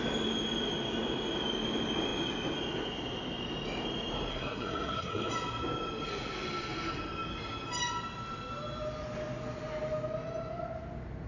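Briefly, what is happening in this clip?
R160A subway train arriving at a station platform.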